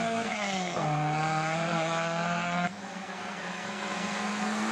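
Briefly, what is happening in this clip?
Race cars' engines running hard at high revs, one car after another, the pitch climbing and dropping with throttle and gear changes. The sound changes abruptly several times as one car gives way to the next.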